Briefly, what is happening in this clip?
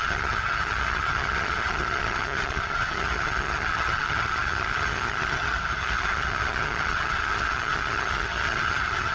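Ride noise from a Kawasaki Ninja 250 pulling away from a stop and gaining speed.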